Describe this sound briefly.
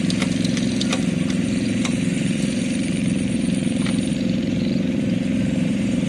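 Single-cylinder diesel engine of a two-wheel hand tractor running steadily.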